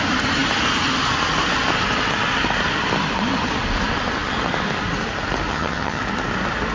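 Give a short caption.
Steady rain on a city street, with car traffic passing on the wet road.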